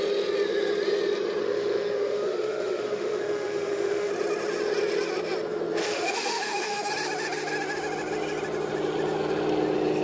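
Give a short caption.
Electric motors and gearboxes of scale RC crawler trucks whining steadily as they crawl along at even throttle.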